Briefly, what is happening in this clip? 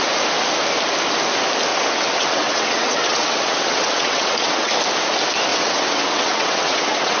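Steady rain falling, an even hiss of drops on the river and the grass, with scattered sharper ticks of single drops.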